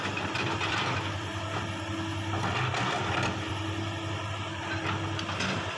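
Komatsu PC200 hydraulic excavator's diesel engine running steadily while the machine digs and swings. Several sharp knocks and clanks sound over the hum through the stretch.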